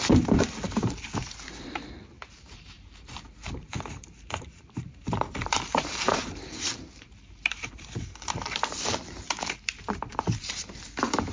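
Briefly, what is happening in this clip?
Snap-off utility knife blade scraping dry mocha clay, shaving off crumbly flakes in irregular strokes, with a few louder, sharper scrapes.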